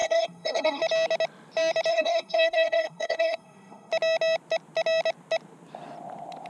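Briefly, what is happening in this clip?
Morse code from a portable CW ham radio, a tone near 700 Hz keyed on and off in dots and dashes.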